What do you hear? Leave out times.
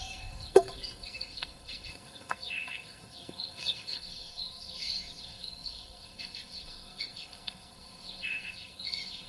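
Birds chirping steadily.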